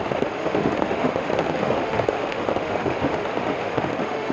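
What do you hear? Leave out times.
Heavy rain falling steadily, an even hiss.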